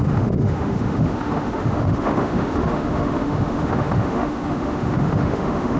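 Bicycle tyres rolling over a dirt-and-gravel track, heard from a handlebar-mounted camera: a steady rolling noise with many small ticks, mixed with wind on the microphone.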